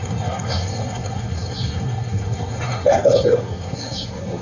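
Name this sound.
rooster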